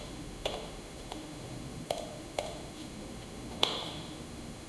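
About six sharp, separate clicks at uneven intervals over a low room hum, the loudest near the end: clicking at the computer to step through presentation slides.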